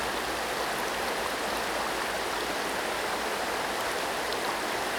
Byker Bridge, Newcastle upon Tyne, UK - Ouseburn River
Walking Festival of Sound
13 October 2019
Ouseburn River
13 October, ~15:00